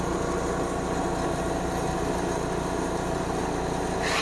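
Engine-driven forage chopper running steadily at speed while it chops grass, with a brief burst of louder rasping noise about four seconds in.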